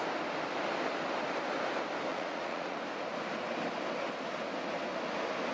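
Montmorency Falls in spring flood, a large waterfall pouring in a steady, dense rush of falling water.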